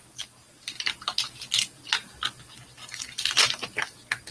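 Foil wrapper of a hockey card pack being torn open and crinkled by hand: a run of irregular crackles, the loudest a little past halfway.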